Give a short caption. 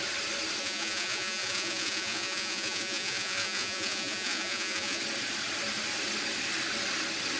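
Ruwac Patriot Pro 453 CFM industrial vacuum running hooked up to a 30-inch floor grinder grinding concrete: a loud, steady rushing of suction and grinding that holds even throughout.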